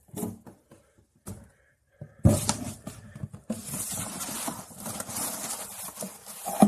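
A cardboard box of mason jars set down into a plastic tub: a sharp knock about two and a half seconds in, then about three seconds of cardboard scraping and rubbing against the plastic, ending in another knock.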